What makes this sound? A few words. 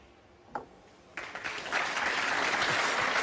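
snooker balls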